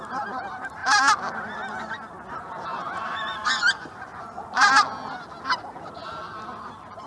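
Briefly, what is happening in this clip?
A flock of pink-footed geese calling: a steady chatter of overlapping high "wink wink" calls, with a few louder calls standing out.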